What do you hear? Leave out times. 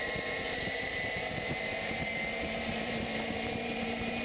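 Racing pickup truck's engine at full throttle, heard from inside the cab.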